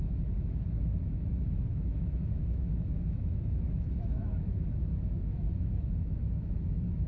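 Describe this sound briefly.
Jet airliner cabin noise during the descent to land: a steady, deep rumble of the engines and rushing air, heard from a window seat.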